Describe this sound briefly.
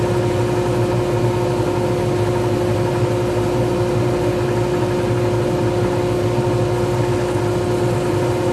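Wood lathe running at a constant speed while a pen blank is finished on it: a steady motor hum with a constant whine, unchanging throughout.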